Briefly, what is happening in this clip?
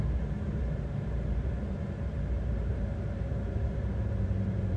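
Inside a Pesa Link (class 632) diesel multiple unit under way: a steady diesel drone and rail rumble. The engine's low hum shifts in pitch now and then.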